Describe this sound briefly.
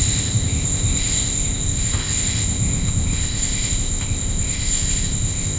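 Ambient insect chorus: crickets chirping in a steady, evenly repeating rhythm over a continuous high-pitched trill.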